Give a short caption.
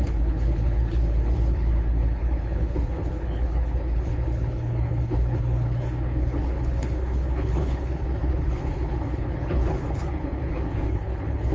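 Tarumi Railway diesel railcar running along the line: a steady low engine drone with running noise from the wheels and track, and occasional short clicks.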